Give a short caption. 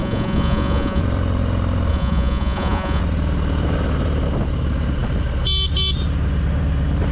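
The 117 cubic-inch V-twin of a 2020 Harley-Davidson Fat Boy, fitted with a Screamin' Eagle Stage 4 kit, running steadily at low cruising speed.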